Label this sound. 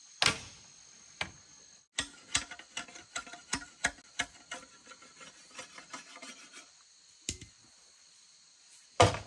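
bamboo scraping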